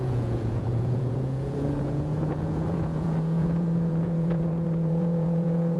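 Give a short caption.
Outboard motor throttling up.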